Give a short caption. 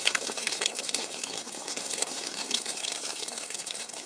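Steady rain pattering, with water dripping and running off a roof edge: a soft, even hiss dense with the ticks of many small drops.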